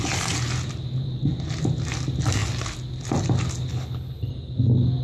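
A spoon stirring thick, wet pakora batter of chicken and chopped vegetables in a plastic bowl: squelching, with irregular knocks of the spoon against the bowl, the loudest near the end.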